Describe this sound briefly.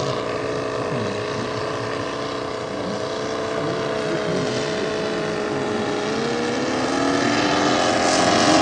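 Engine and propeller of a radio-controlled Udet Flamingo scale biplane in flight, a steady droning note.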